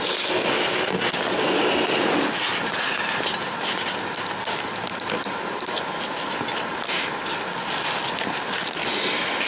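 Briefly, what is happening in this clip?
Small plastic toy figures and props being handled by hand.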